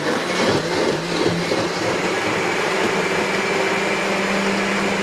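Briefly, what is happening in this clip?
Countertop blender motor running steadily, puréeing soaked dried chiles with broth into a thin sauce.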